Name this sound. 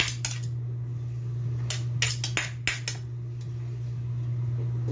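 spatula and wok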